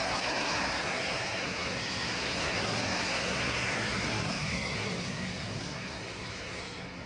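Intercity coach driving past on a wet road: engine running and tyres hissing on the wet asphalt, fading over the last couple of seconds as it moves away.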